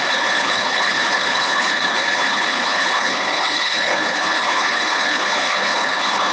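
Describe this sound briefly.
Milling machine running with an end mill cutting mild-steel bar stock.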